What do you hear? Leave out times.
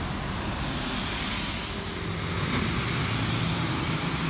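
Traffic passing on a rain-soaked highway: tyres hissing on the wet road as trucks, coaches and cars go by one after another, each pass swelling and fading. The low hum of heavy vehicles' engines comes through with some of the passes.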